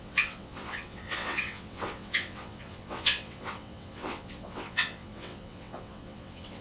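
Knives and forks clinking and scraping on dinner plates: scattered light taps, a dozen or so, over a low steady hum.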